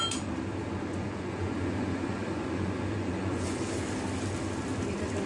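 Stretched parotta dough laid onto a hot, oiled iron tawa, sizzling briefly about three and a half seconds in, over a steady low rumble. A light clink comes near the start.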